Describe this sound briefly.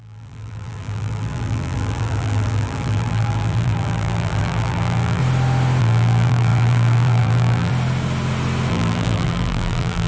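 Small farm tractor's engine running steadily.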